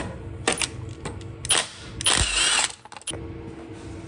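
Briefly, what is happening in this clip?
Metal clinks and knocks of a socket and tool loosening the knock sensor from a cast-iron LS engine block.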